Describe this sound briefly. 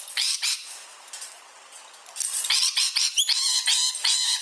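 Rainbow lorikeet whistling and chattering.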